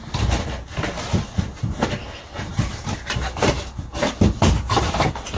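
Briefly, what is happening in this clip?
Handling noises from unboxing pigeons.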